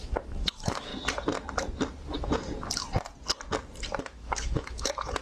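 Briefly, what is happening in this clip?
Close-miked eating: teeth biting into and chewing pieces of a frozen, coated ice cream bar, with many quick crunches and cracks of the coating.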